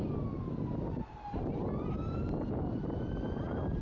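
Wind buffeting the microphone, with a siren wailing in the distance: one long tone that slides down in pitch over the first second and a half, drops out briefly, then slowly climbs again.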